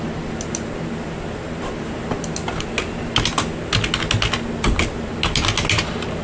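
Typing on a computer keyboard: scattered single keystrokes and a few quick runs of keys, the densest about two and a half to five and a half seconds in, as an address is entered into a search box.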